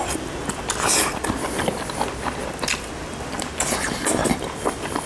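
A man biting into a roasted chicken leg piece and chewing it, with irregular wet clicks and smacks of the mouth.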